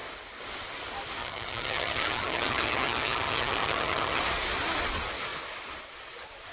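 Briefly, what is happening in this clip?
Surf washing in and breaking on a beach, with wind buffeting the microphone.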